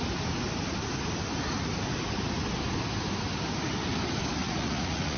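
Waterfall and stream rushing steadily over rock.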